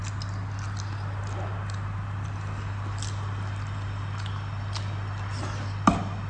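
Eating rice and fish curry by hand: soft squishing and small clicks of fingers working the rice and curry on a plate, then one sharper smack about five and a half seconds in as the mouthful is eaten.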